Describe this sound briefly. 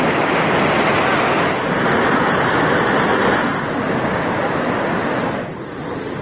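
Bogatha waterfall in spate, swollen by heavy rains, its brown water pouring over a broad rock ledge in a steady rush of noise.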